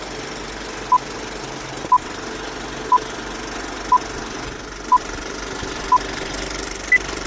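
Film-leader countdown effect: a short beep once a second, six times, then one higher beep, over the steady running clatter of a film projector.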